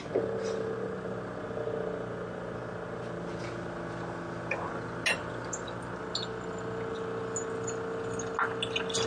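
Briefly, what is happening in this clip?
Keurig single-cup coffee maker running.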